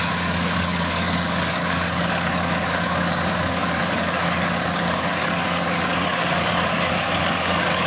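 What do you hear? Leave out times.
Kubota AR70 tracked rice combine harvester running steadily while cutting rice: diesel engine and machinery with a steady drone.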